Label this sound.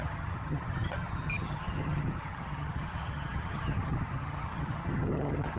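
wind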